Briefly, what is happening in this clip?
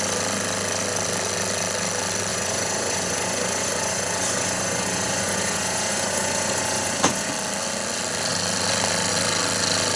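Philcraft Penny miniature engine running on air from the small USB-powered compressor built into its base: a steady mechanical whir with a rapid ratcheting clatter.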